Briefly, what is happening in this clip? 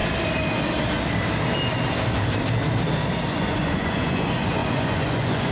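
Double-stack intermodal freight train's well cars rolling past at speed: a loud, steady rumble of steel wheels on rail, with faint high squealing tones from the wheels.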